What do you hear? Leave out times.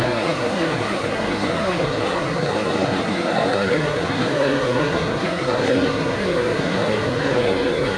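Airliner cabin noise on final approach: the steady rush of the jet engines and airflow heard from a window seat, with a constant whine running through it.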